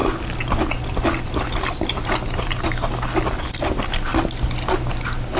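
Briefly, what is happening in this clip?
Close-miked chewing and biting of Korean home-cooked food, with many small clicks throughout.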